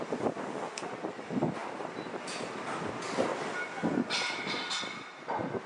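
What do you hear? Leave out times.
Workshop noise.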